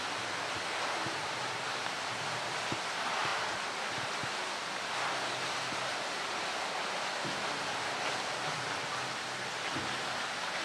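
Steady rushing and splashing of water in a polar bear's pool as the bear swims through it, with a few faint knocks.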